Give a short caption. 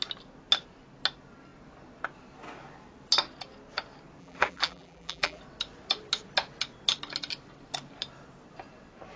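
Drink preparation at a cafe counter: a quick run of sharp clinks and taps of hard objects against cups and utensils.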